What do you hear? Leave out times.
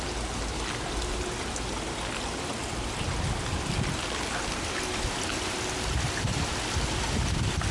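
Steady trickling and splashing of a garden pond's rock waterfall spilling into the pond.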